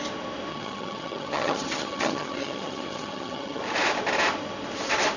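Steady hiss with a faint electrical hum, broken a few times by brief soft rustles of book pages being handled.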